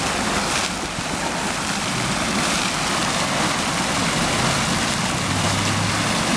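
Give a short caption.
Fountain water splashing steadily: a tall central jet and a ring of arcing jets falling into a round basin.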